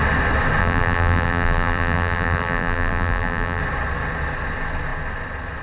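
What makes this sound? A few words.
engine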